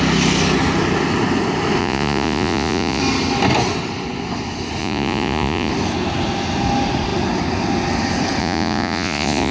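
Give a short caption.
Volvo EC210 excavator's diesel engine running steadily as it digs in wet mud.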